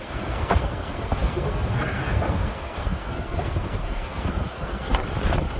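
Sea waves breaking and washing over shoreline rocks, a steady rush of surf with a few sharper splashes, under a low rumble of wind on the microphone.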